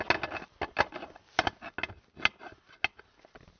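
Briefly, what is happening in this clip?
Wrench turning a nylon locking nut up the stud of a Sportster primary chain tensioner: irregular metal clicks and clinks.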